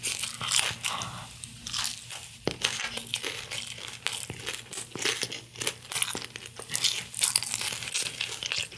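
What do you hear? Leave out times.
Close-up eating sounds of crispy Kyochon Honey Combo fried chicken being bitten into and chewed.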